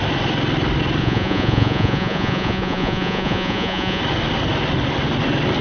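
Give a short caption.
Motorbike engine running steadily at cruising speed, with a steady low engine tone under a dense rushing noise, and city traffic around it.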